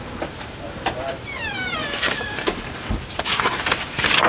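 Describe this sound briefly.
Paper pages of an art journal being handled and turned.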